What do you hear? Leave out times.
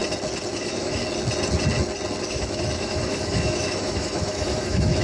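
Drill press running at low speed, its carbide-tipped bit drilling into a stainless steel kitchen knife blade: a steady motor and cutting sound with a few low bumps.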